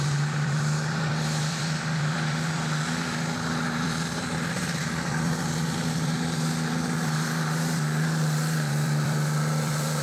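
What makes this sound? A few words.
pulling tractor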